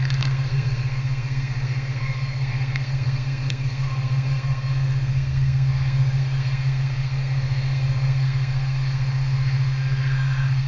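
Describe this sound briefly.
CNC milling machine running a cut with flood coolant spraying: a steady hum and hiss.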